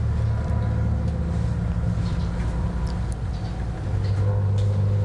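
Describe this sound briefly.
Loud road traffic.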